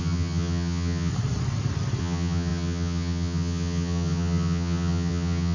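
A steady low rumble of an engine running, holding even throughout.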